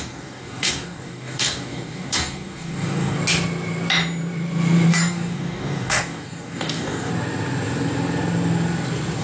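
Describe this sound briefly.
Hammer blows on a red-hot steel rod held on an anvil block.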